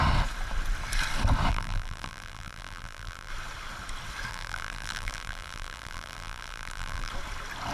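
Shallow river water running, with splashing in the first couple of seconds as a hand and landing net go into the water to release a trout; a single knock about one and a half seconds in.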